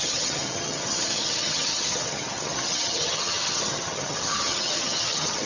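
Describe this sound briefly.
A train's destination roll sign spinning over and over.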